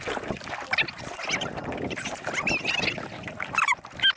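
Spinning reel being cranked in against a hard-pulling fish, the rod bent over. Short, high squeaks and chirps run through it, the loudest near the end.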